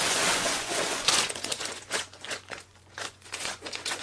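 Christmas wrapping paper rustling and crinkling as a wrapped present is picked up and handled: a steady rustle for about the first second, then a run of short crackles that thin out toward the end.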